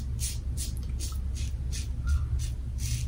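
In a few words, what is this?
safety razor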